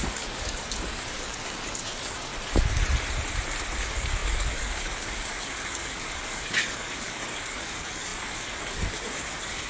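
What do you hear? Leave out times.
Steady rain falling, a dense even hiss, with a few low rumbles now and then.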